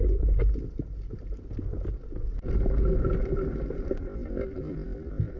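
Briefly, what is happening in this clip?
Underwater sound picked up through a camera housing.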